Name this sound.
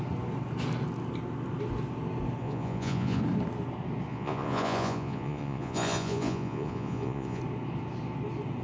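spatula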